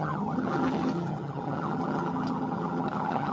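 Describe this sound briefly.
Police sirens sounding through a pursuit, overlapping.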